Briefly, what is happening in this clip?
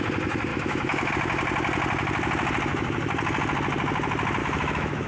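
Engine of a homemade 4x4 plantation hauler.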